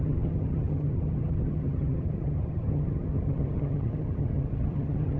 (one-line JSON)
{"title": "Pointe de Castel Erek, Pleumeur-Bodou, France - Heavy Wind from inside a raincoat [Île Grande]", "date": "2019-04-22 13:07:00", "description": "Journée. île grande. vent très fort entendu depuis l'interieur d'une veste.\nDay. île grande. heavy wind heard from inside a raincoat.\nApril 2019.\n/Zoom h5 internal xy mic", "latitude": "48.81", "longitude": "-3.59", "altitude": "7", "timezone": "Europe/Paris"}